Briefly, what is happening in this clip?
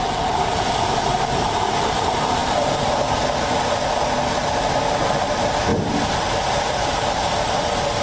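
Steady, unbroken rushing drone aboard a bulk carrier ploughing through storm seas: wind over the ship together with its engine, with no distinct wave impacts standing out.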